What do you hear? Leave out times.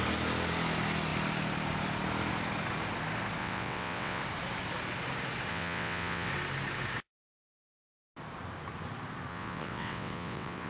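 Road traffic: cars running past on a street, with steady engine and tyre noise.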